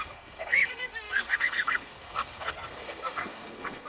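Playful shrieks and squealing laughter from people splashing each other in shallow lake water, with splashing beneath. A rising-and-falling squeal comes about a second in, then a quick run of four short squeals, then scattered cries.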